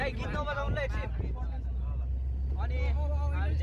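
Steady low rumble of a passenger vehicle's engine and road noise inside the cabin, with people's voices over it in the first second and again near the end.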